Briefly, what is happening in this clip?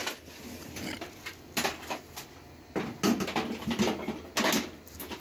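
Irregular knocks and clatters of hard parts being handled, about a dozen of them spread unevenly.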